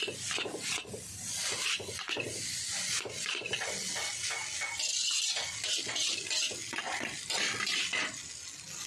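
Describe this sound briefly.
Metal tongs clanking and scraping against a wok and a stainless steel plate as noodles are tossed and stir-fried, in irregular runs of clicks and clatters.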